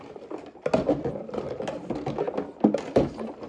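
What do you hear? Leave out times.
Dishes washed by hand in a soapy stainless steel sink: rubber-gloved hands scrubbing ceramic plates, with irregular rubbing, small knocks and sloshing.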